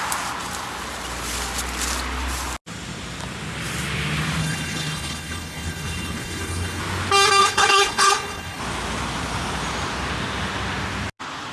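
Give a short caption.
Steady rumble of road traffic on a busy roundabout.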